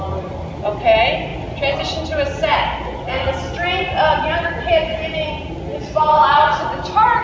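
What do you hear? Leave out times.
Mostly a person talking.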